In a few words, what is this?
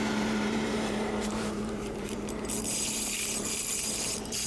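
boat engine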